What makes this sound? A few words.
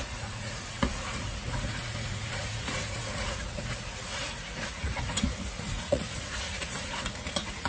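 stirring pot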